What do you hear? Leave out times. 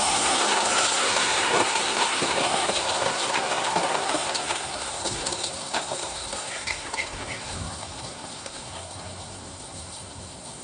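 Small live steam garden-railway locomotive running past, with steam hissing and its wheels and running gear clicking on the track.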